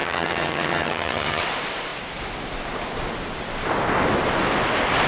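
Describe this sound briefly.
Surf washing in.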